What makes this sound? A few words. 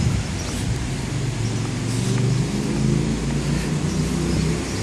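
vehicle engine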